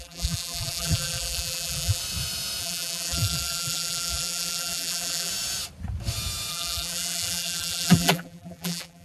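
Cordless drill whining steadily as a small pilot bit drills into the sheet-metal floor pan. The drill stops briefly about five and a half seconds in and starts again. A sharp knock comes about seven and a half seconds in.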